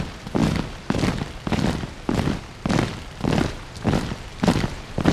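A steady rhythm of heavy thuds, about two a second, each dying away quickly.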